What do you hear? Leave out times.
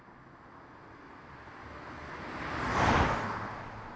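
A car, presented as a 2022 Audi A5, driving past.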